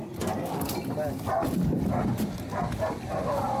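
Dogs fighting, barking, mixed with people's voices.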